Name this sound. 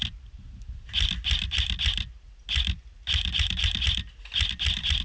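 airsoft gun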